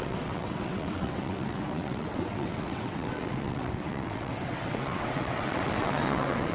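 Street traffic noise, with a small car driving past close by near the end, its sound swelling as it passes.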